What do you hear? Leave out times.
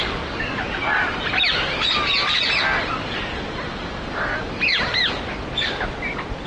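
Birds chirping and calling, many short overlapping chirps coming in busy stretches with quieter gaps between.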